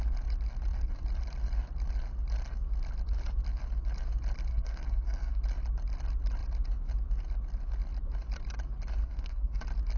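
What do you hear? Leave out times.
Car driving along a street, heard from inside the cabin: a steady low engine and road rumble with constant rapid rattling clicks over it.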